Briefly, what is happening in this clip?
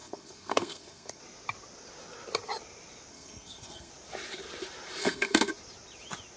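Metal camping pots and a small gas canister stove being handled.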